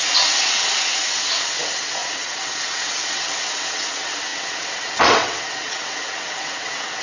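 Zlabia batter sizzling as it fries in hot oil, a steady hiss that eases slightly as it goes. A single sharp knock about five seconds in.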